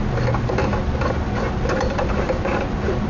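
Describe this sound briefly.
Hand ratchet clicking in short irregular runs of light ticks as it backs the loosened mower blade bolt out.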